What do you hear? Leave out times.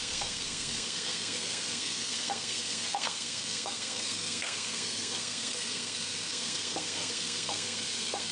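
Steady sizzling of sliced peppers, onions and mushrooms sautéing in a pan over high heat, with a few light taps of a knife on a plastic cutting board as seared steak is sliced.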